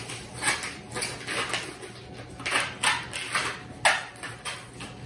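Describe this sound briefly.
Foam pool noodles rubbing and squeaking against each other and against a rubber band as it is stretched around them to bind them into a cross. Short, irregular scrapes.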